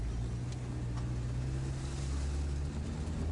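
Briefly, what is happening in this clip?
Engine of a Sherp all-terrain vehicle running under load while driving, its pitch stepping up and down several times with the throttle.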